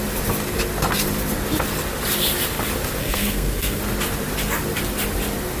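A page of a small hardcover book is turned, with a sharp paper flap at the start. Soft paper rustles and light taps follow as the tabbed new spread is pressed flat.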